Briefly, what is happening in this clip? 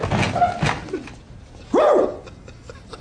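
A man's voice.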